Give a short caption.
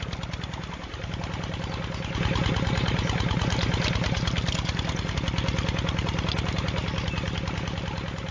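Small single-cylinder diesel-style pump-set engine running with a rapid, even chug, driving a water pump; the loudness jumps up and down abruptly several times.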